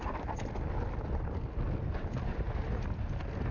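Mountain bike riding down a rough, rocky trail: tyres rolling over stones and the bike rattling and knocking in quick, irregular clicks, over a steady low rush of wind on the microphone.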